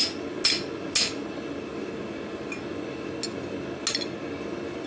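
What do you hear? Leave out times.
Sharp, ringing hammer blows on a hand chisel held against a mild steel bar on the anvil, cutting chiselled decoration.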